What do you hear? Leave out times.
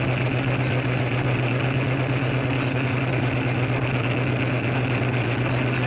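Motor scooter engine running at steady cruising speed under a constant rush of wind noise.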